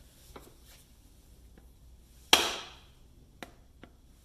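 Rubber mallet striking the end of a new wooden axe handle: two sharp knocks about two seconds apart, each dying away quickly. The blows drive the loosely hung axe head up onto the handle.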